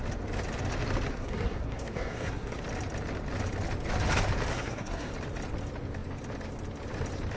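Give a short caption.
Steady noise of a vehicle moving along a road: tyre and wind noise, with a few brief louder swells.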